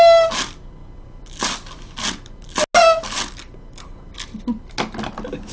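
Toy paper party blower blown hard: a loud, steady tone with many overtones that stops under half a second in, then a second short, slightly falling toot about two and a half seconds in. Short hissy puffs come in between and near the end.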